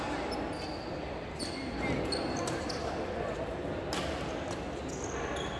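Badminton rally: several sharp racket strikes on a shuttlecock, the loudest about four seconds in, with short high squeaks of court shoes on the floor, over a background murmur of voices.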